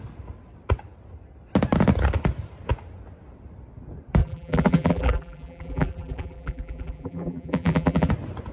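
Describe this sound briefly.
Aerial fireworks shells bursting: sharp single bangs.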